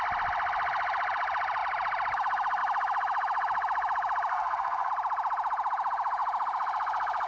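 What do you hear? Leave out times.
Several police car sirens sounding together in a steady, loud, rapidly warbling wail.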